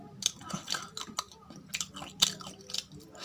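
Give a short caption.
Fingers mixing rice and kadhi on a steel plate: wet squishing, with the fingertips scraping and clicking against the metal, and chewing in between.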